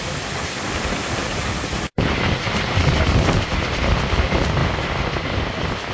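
Heavy rain pouring down in a strong wind storm, with gusts buffeting the microphone in a low rumble. The sound drops out completely for a moment about one and a half seconds in, then comes back with stronger gusts.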